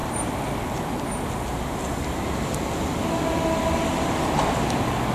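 Outdoor city traffic ambience: a steady low rumble of road traffic with cars passing near the square.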